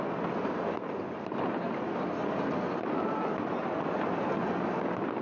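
Aerial firework shells bursting: a run of sharp bangs, about one or two a second, over a continuous noisy background.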